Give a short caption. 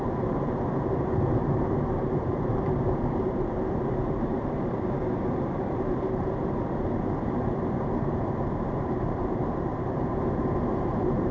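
Steady road and engine noise inside a moving car's cabin, with a faint steady hum.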